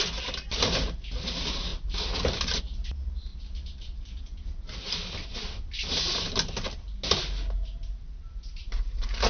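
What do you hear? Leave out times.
Irregular rustling and scraping of a thin plastic fuel line and gloved hands being worked through a fuel tank's sender-unit opening, with a few sharp clicks, over a steady low hum.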